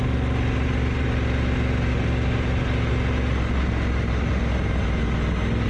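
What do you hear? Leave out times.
Triumph T120 motorcycle's parallel-twin engine running while riding.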